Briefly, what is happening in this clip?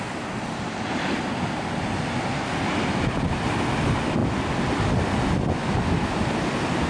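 Ocean surf breaking and washing, mixed with wind buffeting the microphone, as a steady rushing noise.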